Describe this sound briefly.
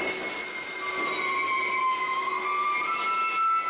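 R62A subway train squealing as it brakes into the station, with high steady squeal tones that step up in pitch.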